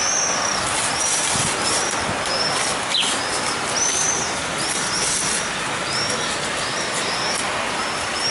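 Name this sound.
songbird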